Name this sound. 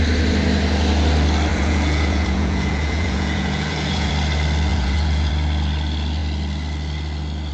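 passenger train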